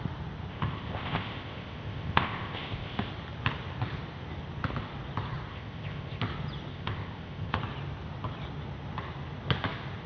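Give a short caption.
Scattered light taps and clicks at an irregular pace over a steady low hum.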